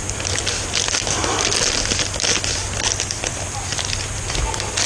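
Plastic parts bag crinkling as it is handled and cut open, with light scattered clicks.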